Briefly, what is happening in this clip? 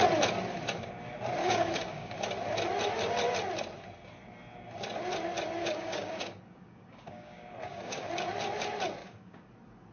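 Domestic electric sewing machine stitching a seam in short runs, five in all with brief pauses between them.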